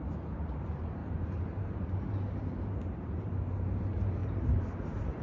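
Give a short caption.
Steady low rumble of car traffic on a city street, with faint footsteps ticking on the sidewalk.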